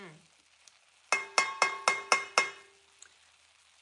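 A wooden spatula tapped six times in quick succession, about four a second, against the rim of an enamelled cast-iron pot, each knock leaving a ringing note that fades out soon after the last tap.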